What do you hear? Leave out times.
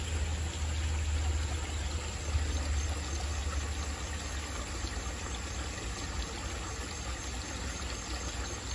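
Koi pond water running and trickling steadily, over a steady low rumble.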